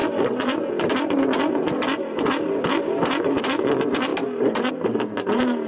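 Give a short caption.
Nissan GT-R's twin-turbo V6 held on a two-step launch limiter: the engine sits at a steady high rev with a rapid, continuous machine-gun popping and banging from the exhaust as unburnt fuel ignites, shooting flames.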